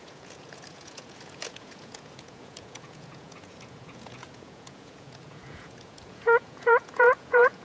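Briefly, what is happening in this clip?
Turkey yelping.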